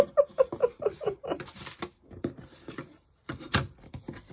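A quick run of short chuckles, then light clicks and knocks as small diamond-painted wooden ornaments and their stands are handled on a table, with one sharp knock near the end.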